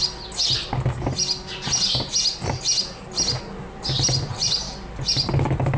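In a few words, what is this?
bird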